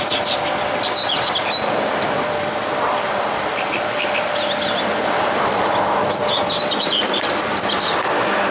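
Small birds chirping in two short flurries, one near the start and one past the middle, over a faint steady hum from a distant passing train.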